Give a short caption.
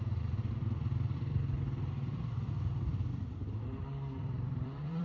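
Stand-up jet ski's engine pulling away as the rider gets up and rides off.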